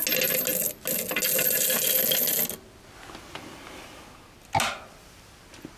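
Handfuls of pre-1982 copper pennies poured into the crucible of an electric melt furnace, clinking and jingling against each other in two runs, the second longer. A single sharp click comes a couple of seconds later.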